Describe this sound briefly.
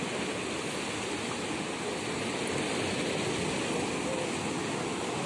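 Sea surf.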